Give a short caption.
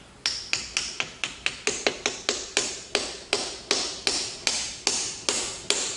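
Hand hammer tapping steadily at the hub of a wood chipper's twin-disc clutch as it is driven onto its tapered, keyed shaft: two taps.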